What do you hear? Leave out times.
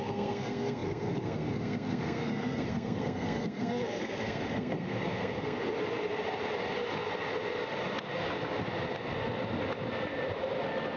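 JR West 683 series 8000-number Shirasagi limited express pulling out of the station: its traction motor whine rises slowly in pitch as it gathers speed, over steady wheel and rail noise.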